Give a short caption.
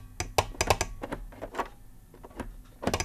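Telegraph key being tapped out in Morse code: irregular runs of sharp clicks from the steel lever striking its contact, grouped into letters with short pauses between them.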